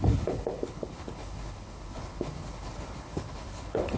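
Marker writing on a whiteboard: a quick run of short taps and strokes in the first second or so, then a few sparser ones.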